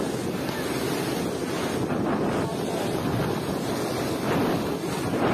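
Strong typhoon wind gusting and buffeting the microphone, a dense rushing noise that surges a few times.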